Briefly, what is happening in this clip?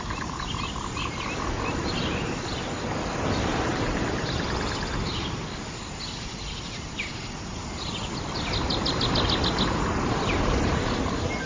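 Island nature ambience.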